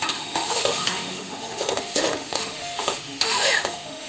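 Metal spoon stirring chicken jalfrezi in a stainless-steel pan, with irregular scrapes and knocks against the pan as the masala, chicken and peppers sizzle.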